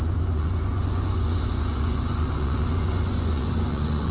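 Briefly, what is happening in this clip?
Double-stack intermodal freight train of container-laden well cars rolling past, a steady low rumble of wheels on rail.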